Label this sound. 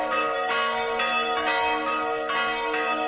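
church bell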